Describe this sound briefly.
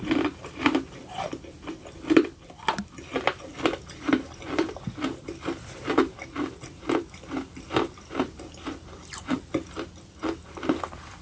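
Close-up chewing of baked edible clay.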